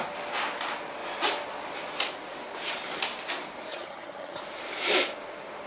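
Handling noise from a handheld camera being moved around: scattered light clicks and rustles, with a louder brief swish about four and a half seconds in.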